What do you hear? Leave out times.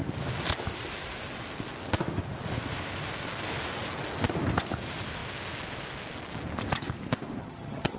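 Aerial fireworks shells bursting one after another at night, a stream of sharp bangs.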